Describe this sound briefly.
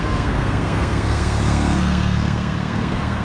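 Street traffic: cars and motorbikes driving past one after another over a continuous low rumble of road noise, with several passes swelling louder.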